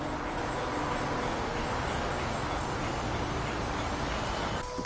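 Steady, even background noise with a faint high-pitched whine over it, starting and stopping abruptly.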